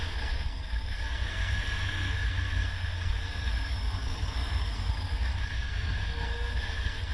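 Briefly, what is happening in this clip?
Polaris Slingshot three-wheeler driving at a steady pace, its engine giving a low drone under steady wind rush and road noise on a hood-mounted camera.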